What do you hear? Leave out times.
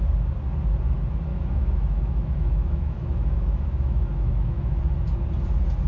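Electric freight locomotive under way, a steady low rumble with a faint hum that drifts slightly in pitch, and a few faint ticks.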